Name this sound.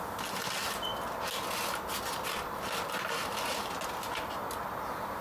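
object on paving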